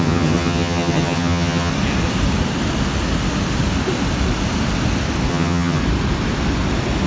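Steady rushing of river water pouring over a wide weir and running in rapids below, with wind buffeting the microphone.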